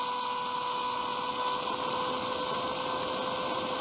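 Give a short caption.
Bixler 2 RC plane's electric motor and propeller whining steadily under rushing airflow, heard from the onboard camera.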